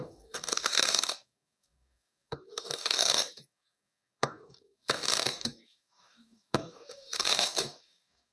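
Kitchen knife slicing down through a disc of kinetic sand: five crisp, crunching cuts about two seconds apart. Each opens with a sharp tap of the blade on the hard surface beneath.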